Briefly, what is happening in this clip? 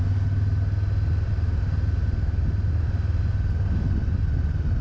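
Motorcycle engine running steadily at a low, even cruising speed, heard from the rider's position, with road and wind noise over it.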